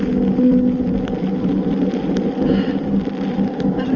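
Wind rushing over the microphone in the rain, a steady rumble with a few sharp ticks scattered through it.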